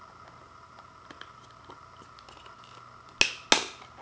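Two sharp plastic clicks about a third of a second apart, about three and a half seconds in, as a CD is pulled free of the press-to-release hub of a digipak's clear plastic tray, after faint ticks of handling.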